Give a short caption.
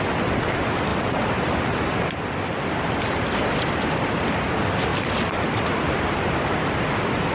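Steady rushing noise.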